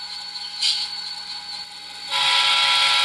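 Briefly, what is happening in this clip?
SoundTraxx Tsunami 2 decoder's EMD diesel sound playing through the model's small, not-yet-sealed speaker.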